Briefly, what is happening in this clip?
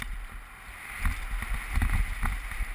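Downhill mountain bike descending a dirt and gravel trail at speed: tyres hissing and crunching over the ground, with frequent sharp rattles and knocks from the bike over bumps, and a low rumble of wind buffeting the microphone.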